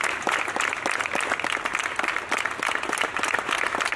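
Crowd applauding: many people clapping their hands continuously.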